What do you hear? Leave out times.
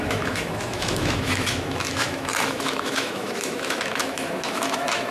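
A folded paper letter being unfolded and handled, rustling and crinkling in many small crackles.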